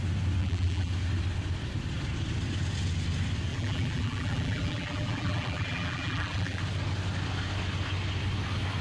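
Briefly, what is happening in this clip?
Freight train passing: hopper and tank cars rolling by on the rails with a steady low rumble and noise of wheels on track.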